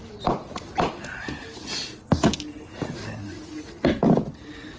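A hammer tapping a dowel to drive it through the slits of a wet rawhide drum head: about six short, sharp knocks, mostly in quick pairs.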